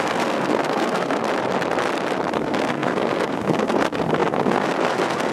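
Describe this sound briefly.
Strong wind blowing across the microphone: a loud, steady rushing with small irregular buffets.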